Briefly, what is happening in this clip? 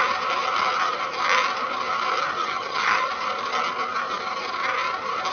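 Roulette ball rolling around a spinning roulette wheel, a steady whir with faint swells as it laps the track.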